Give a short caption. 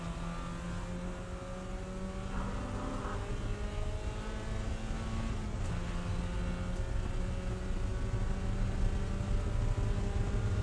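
Spec Miata race car's four-cylinder engine heard from inside the cockpit. It revs up through the gears under full throttle, runs at high revs down the straight.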